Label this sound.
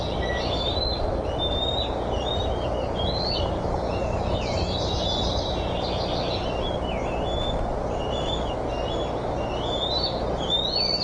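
bird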